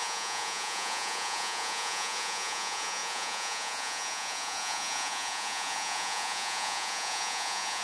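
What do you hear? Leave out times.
Hand-held electric circular saw mounted under a homemade wooden saw table, running steadily with a high whine.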